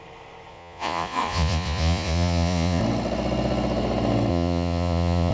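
Subaru Forester's turbocharged flat-four engine cranked by the starter about half a second in, catching and settling into a steady idle.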